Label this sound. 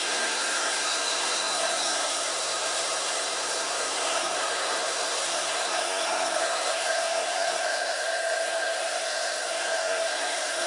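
air compressor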